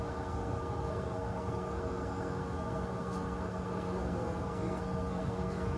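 Cabin noise of a Bombardier CRJ1000 taxiing: the rear-mounted GE CF34 turbofans' steady hum with several steady tones over a low rumble.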